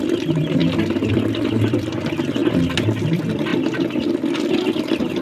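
Tap water pouring steadily into a plastic basin of cockles, splashing onto the shells and the water pooled around them.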